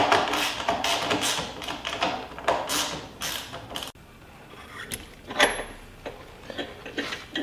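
Socket ratchet wrench clicking in quick runs as bolts on a steel kart frame are tightened. It stops abruptly about three and a half seconds in, and only scattered light metal clinks and knocks follow.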